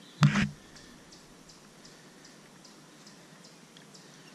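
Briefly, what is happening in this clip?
Tree-climbing gear being handled: scattered clicks and knocks of carabiners and metal rope hardware and the rub of climbing rope, over a faint steady background.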